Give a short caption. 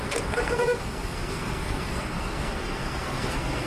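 Inside the cabin of a Mitsubishi Kuda 1600 cc petrol MPV cruising at about 40 km/h, the engine runs steadily at around 2000 rpm over road and tyre noise.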